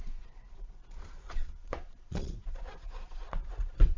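A cardboard product box handled and opened by gloved hands, with its inner box slid out: irregular rustling, scraping and a few light knocks, with low handling bumps.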